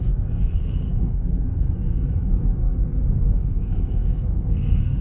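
Steady low road and engine rumble of a moving Volkswagen car, heard from inside the cabin.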